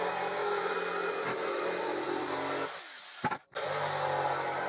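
Bosch PST jigsaw running at a steady speed, its blade cutting a curve through a veneered block board panel. The saw stops briefly about three and a half seconds in, then runs again.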